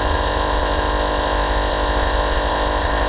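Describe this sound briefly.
Battery-powered onboard air compressor switching on suddenly and running with a loud, steady motor hum on its first test run after installation, working as it should.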